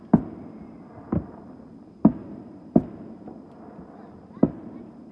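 Fireworks going off: seven sharp bangs at uneven intervals, the last two in quick succession near the end.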